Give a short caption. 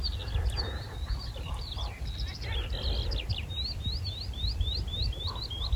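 Small songbirds chirping and trilling.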